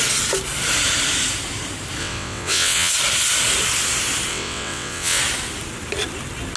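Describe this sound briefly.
Wooden spatula stirring whole quail in water in a metal wok: water sloshing and swishing in a few strokes, with several sharp clicks of the spatula against the pan.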